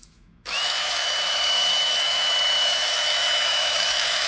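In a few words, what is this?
electric knife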